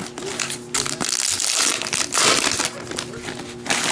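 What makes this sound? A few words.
foil wrapper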